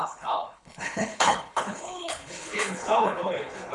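Men's voices, with a single sharp click about one and a half seconds in: a ping-pong ball striking the table or a plastic cup.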